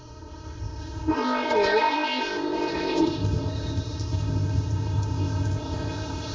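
Locomotive horn of an approaching passenger train, sounded once for about two seconds, starting about a second in, several tones together. Underneath, a steady low drone of the locomotive and the rumble of the train grow louder as it comes closer.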